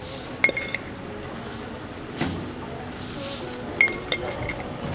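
Metal cooking utensils clinking against metal at a toast stall: three sharp, ringing clinks, about half a second in and twice just after three and a half seconds in, with short rushes of noise between them.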